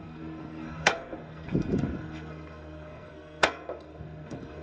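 Lion gas grill's burner igniter snapping as the knobs are pushed and turned to light the burners: two sharp clicks, about a second in and again some two and a half seconds later, over a faint steady hum.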